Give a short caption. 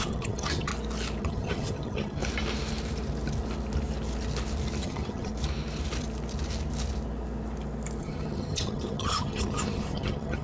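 Close-miked eating of a bacon cheeseburger and fries: repeated bites and chewing with sharp crunches and clicks, over a steady low hum.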